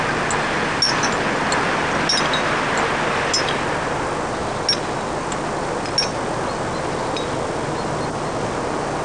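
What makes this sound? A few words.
metal clinks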